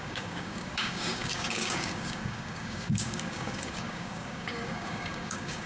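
Handling noises from a disassembled smartphone and its loose display module being picked up and moved: a sharp click about a second in, a brief rustle, then a dull knock about three seconds in, the loudest sound, followed by a few light ticks.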